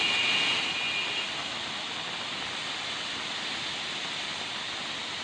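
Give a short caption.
Water pouring through the opened spillway gates of the Swarna Project dam, releasing floodwater: a steady rushing noise.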